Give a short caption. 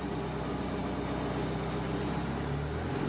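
1983 Porsche 944's 2.5-litre four-cylinder engine being blipped on the gas pedal.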